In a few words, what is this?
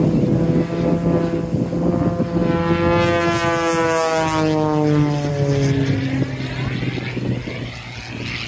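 propeller aircraft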